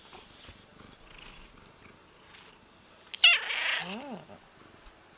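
A pet cat gives one loud, rough cry that falls in pitch, nearly three and a half seconds in, then a short low call that rises and falls.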